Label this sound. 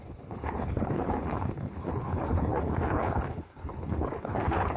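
wind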